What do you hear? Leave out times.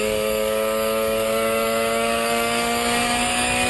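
Onboard sound of a 1965 Brabham BT15's 1-litre Formula 3 engine at racing revs, a high, buzzing note over the rush of wind in the open cockpit.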